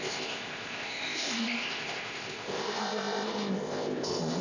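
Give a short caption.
Several small motocross bike engines, two-strokes among them, revving up and easing off as the bikes ride round a dirt track inside a hall, their overlapping notes rising and falling in pitch. The sound cuts in suddenly after a moment of silence.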